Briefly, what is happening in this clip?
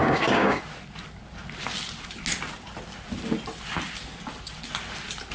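Nylon mesh backpack being handled: fabric rustling.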